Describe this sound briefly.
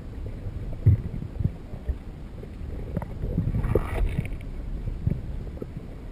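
Muffled underwater noise picked up by a camera held below the surface: a faint low rumble with a few soft knocks.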